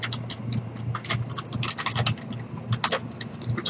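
Computer keyboard being typed on: a faint, irregular run of key clicks as a short line of text is entered.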